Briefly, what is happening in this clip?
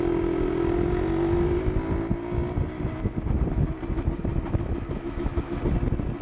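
Suzuki TSR motorcycle engine running steadily under way, with wind rumble on the microphone.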